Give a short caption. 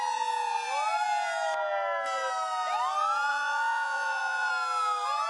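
Several fire engine sirens wailing at once, out of step with one another, each rising and falling slowly so that their pitches overlap and cross.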